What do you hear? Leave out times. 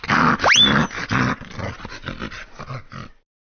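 Dog growling and barking sounds for a toy bulldog, coming in rough bursts.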